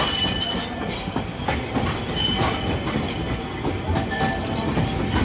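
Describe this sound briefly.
Hiroshima Electric Railway tram No. 713 rolling out over the station pointwork, its wheels knocking sharply and irregularly on the rail joints and switch frogs, with short bursts of high wheel squeal.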